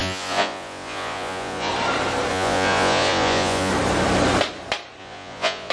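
A steady rushing noise that cuts off about four and a half seconds in, followed by sharp hammer knocks, about two a second.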